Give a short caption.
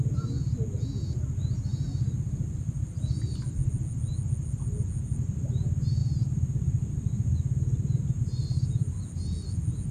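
Open-air wetland ambience: a steady low rumble runs under a constant high insect hum.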